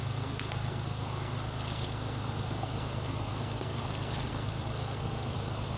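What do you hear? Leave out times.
Steady low drone of an idling engine, unchanging throughout, with a few faint clicks over it.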